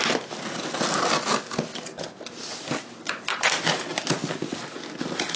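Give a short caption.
Clear plastic packing tape on a cardboard box being slit with a blade and peeled back, crackling and tearing in sharp, irregular bursts.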